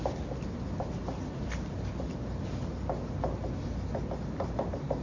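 Dry-erase marker writing on a whiteboard: short, faint squeaks and taps of the marker tip as words are written out.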